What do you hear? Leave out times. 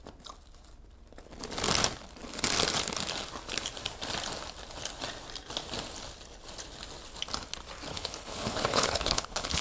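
Crinkly plastic snack bags of Takis and Flamin' Hot Cheetos being handled and shaken out, the crunchy chips rattling onto a plate, in several bursts.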